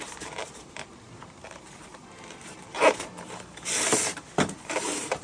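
Leather lace pulled through the lace holes in the fingers of an SSK Dimple baseball glove during relacing. Light handling of the leather comes first, then a few short pulls, the longest and loudest about three and a half seconds in.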